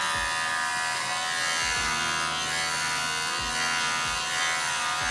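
Electric dog grooming clippers buzzing steadily as they shear through a poodle's curly coat, cutting it short. A few dull low bumps come and go under the hum.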